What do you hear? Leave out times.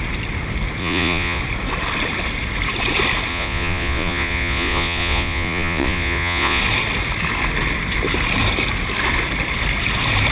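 Choppy river waves slapping and splashing against a kayak's hull, with wind noise on the microphone.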